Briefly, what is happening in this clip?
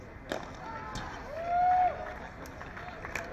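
Padel rally: the ball is struck with sharp pops off the rackets and court.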